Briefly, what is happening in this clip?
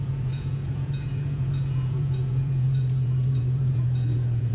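Miniature replica steam locomotive approaching.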